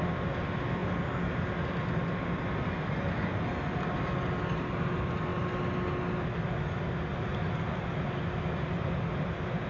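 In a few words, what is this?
ambient noise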